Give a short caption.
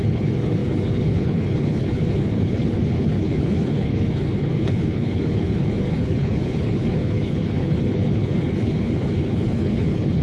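Boeing 777-300ER cabin noise on final approach, heard beside its GE90-115B engine: a steady, loud, low rumble of engine drone and airflow, with a faint hum that drifts slightly in pitch.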